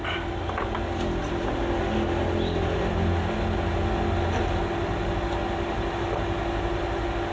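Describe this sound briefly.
A steady machine hum with a constant tone.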